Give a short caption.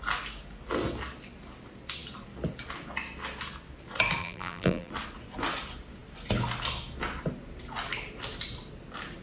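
Close-up eating sounds of spicy hot pot: wet chewing, slurping of kelp strands and soup, and chopsticks clicking against the bowls, as a run of irregular smacks and clicks.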